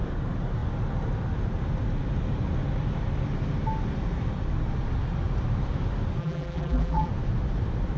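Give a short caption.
Inside the cabin of a 2019 Ford S-MAX AWD at motorway speed: steady road and tyre rumble.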